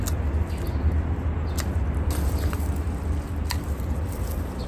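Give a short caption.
Garden scissors snipping flower stems.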